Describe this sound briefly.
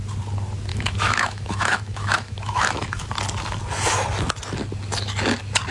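Chunks of hard, clear crushed ice being bitten and chewed close to the microphone: a dense, irregular run of sharp crunches and cracks, with a steady low hum underneath.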